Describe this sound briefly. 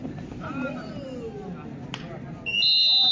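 Referee's whistle.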